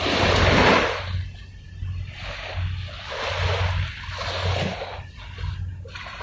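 Small waves washing against the shore, coming in as about five swells of hiss, each roughly a second long, the first the loudest, over a steady low rumble.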